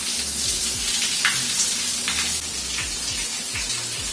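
Overhead rain shower head running: a steady hiss of water spraying down.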